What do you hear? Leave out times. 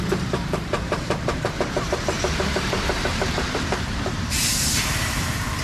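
Street traffic with motorbike engines running close by, a steady low rumble.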